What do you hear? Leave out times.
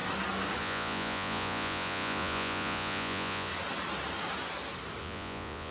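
Lionel O gauge toy train pulled by two NW2 switcher models running on three-rail tinplate track.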